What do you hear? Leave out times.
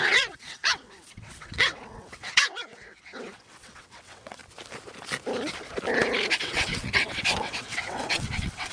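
Miniature pinscher dogs play-fighting, growling and barking at irregular moments. A few sharp knocks stand out as the loudest sounds.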